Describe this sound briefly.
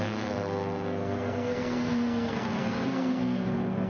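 Jaguar racing cars passing at speed one after another, several engines sounding together, their notes rising and falling as each car goes by.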